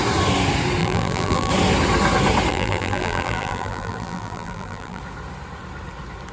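Tobu Railway 6050-series electric train running close past, its wheels clattering rhythmically over the rail joints, then fading as it moves away.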